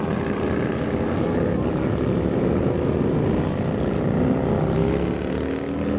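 A procession of motorcycles and trikes riding past, several engines running at once. Their overlapping engine notes rise and fall in pitch as the bikes go by.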